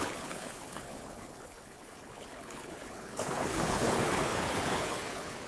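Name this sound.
sea waves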